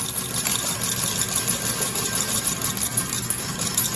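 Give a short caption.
Coin pusher medal game running, with a fast, steady clatter of metal medals and machinery.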